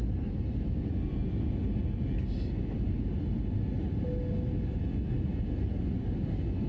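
Steady cabin noise of an Airbus A320-271N in its climb-out just after takeoff: the Pratt & Whitney PW1100G geared turbofans at climb thrust and the rushing air, heard as an even, loud low rumble.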